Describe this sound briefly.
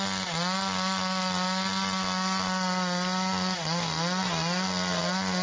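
Chainsaw cutting into a rubber tree trunk.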